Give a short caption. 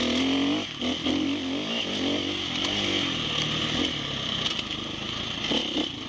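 Enduro motorcycle engine running under load on a dirt course, its pitch rising and falling with the throttle, with frequent short knocks from the bike over rough ground.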